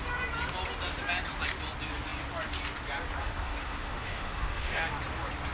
Above-ground, observing Smith Tower. Traffic, pedestrian chatter. "Bill Speidel's Underground Tour" with tour guide Patti A. Stereo mic (Audio-Technica, AT-822), recorded via Sony MD (MZ-NF810).
WA, USA, 12 November 2014